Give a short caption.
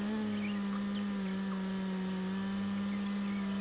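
A steady hum inside a car's cabin while it sits stopped in traffic.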